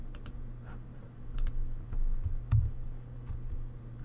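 Several light, scattered clicks of a computer mouse and keyboard, the loudest with a dull knock a little past halfway, over a faint steady low hum.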